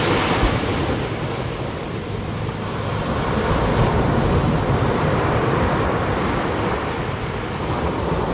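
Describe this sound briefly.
Ocean surf washing up a sand beach in shallow whitewater and draining back, in two surges.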